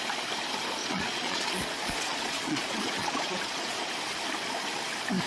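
A stream's water running steadily, with a few faint short knocks scattered through.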